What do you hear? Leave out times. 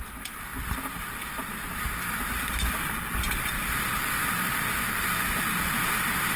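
Mountain bike riding down a rough dirt trail, heard through a GoPro Hero2: wind rushing over the microphone with tyre rumble and occasional knocks from bumps.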